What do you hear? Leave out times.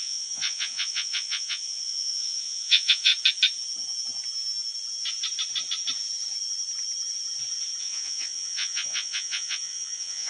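Forest animal sounds: a steady high-pitched insect drone.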